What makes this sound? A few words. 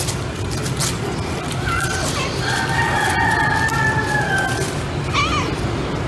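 cat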